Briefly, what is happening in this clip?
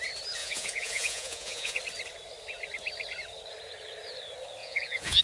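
Small birds chirping over a steady hum, with an outdoor field ambience.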